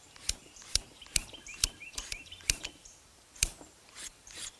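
A knife blade being stropped on a leather rein, a series of quick strokes, each a sharp tick or slap, roughly every half second at first and then spaced out. Birds chirp faintly in the background.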